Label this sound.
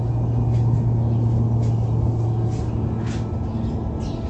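machine hum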